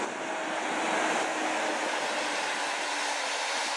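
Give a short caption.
Volvo FH articulated lorry's diesel engine droning steadily as the truck and its multi-axle trailer drive past, with tyre noise on a wet road.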